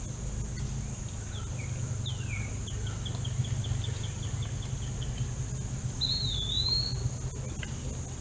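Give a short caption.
Woodland evening ambience.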